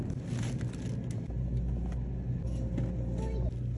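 Plastic produce bag crinkling in a hand, in short crackly bursts, over a steady low store hum.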